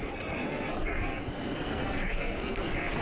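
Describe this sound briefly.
Sea water sloshing and splashing around a camera held at the water's surface by a paddling bodyboarder, with wind rumbling on the microphone and waves breaking.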